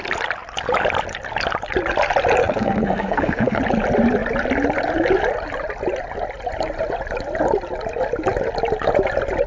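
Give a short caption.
River water gurgling and swirling, heard with the camera held in the water.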